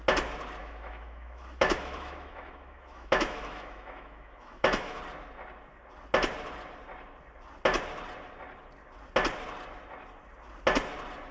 Russia, Severodvinsk - construction of buildings, the installation of piles
construction of buildings, the installation of piles
стройка, забивка сваи
recorded on zoom h4n + roland cs-10em (binaural recording)
4 January 2013